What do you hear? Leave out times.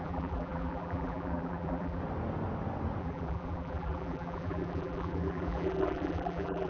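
Steady road and engine noise inside a moving car's cabin, tyres running on tarmac at road speed.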